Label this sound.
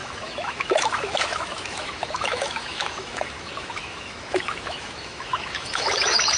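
birds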